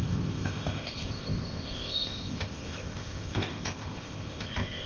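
A metal spatula clinks and scrapes against an iron tawa as a thalipith is lifted and turned, with a few sharp clicks, the loudest about three and a half seconds in. A steady low rumble of street traffic runs underneath.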